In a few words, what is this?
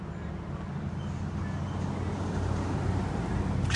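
engine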